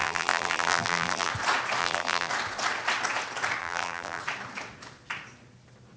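Audience applauding, the clapping dying away about five and a half seconds in.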